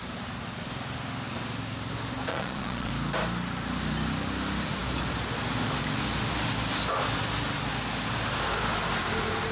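Motor vehicle engine running nearby as a steady low rumble, its pitch shifting slightly, like passing road traffic. Three short sharp clicks stand out, the loudest near the end of the middle stretch.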